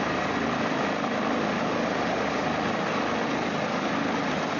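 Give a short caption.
Airbus Helicopters EC145 T2 running steadily on the ground: the rotor and twin Arriel 2E turboshaft engines, with a thin steady high turbine whine over the rotor noise.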